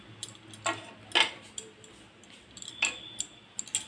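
Three sharp clinks of a metal kitchen utensil against cookware, spread over a few seconds, above a faint steady hum.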